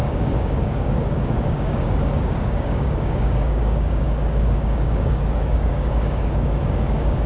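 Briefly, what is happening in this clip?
MAN TGX 18.470 truck cruising, heard inside the cab: a steady low drone of its six-cylinder diesel mixed with tyre and road noise.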